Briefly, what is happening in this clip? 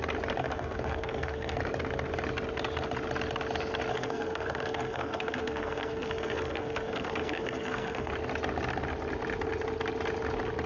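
Belt-driven meat grinder running steadily: a constant hum with a steady whine, with fine crackling and clicking as jelly pieces are forced through the auger and cutting plate.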